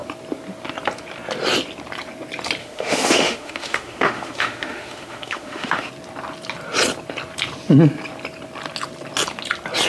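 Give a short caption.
Close-miked eating sounds: biting and chewing pork spare ribs and black rice eaten by hand, with irregular wet smacks and clicks of the mouth.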